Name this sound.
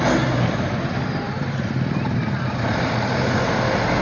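truck engine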